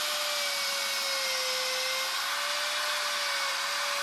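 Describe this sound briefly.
Electric die grinder with a coarse carbide burr bit grinding into wood, a steady high whine over a hiss of cutting. The whine's pitch sags briefly a few times as the burr is pressed into the wood.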